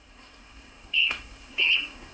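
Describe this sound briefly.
Canada goose gosling peeping: short, high, clear calls that rise and fall in pitch.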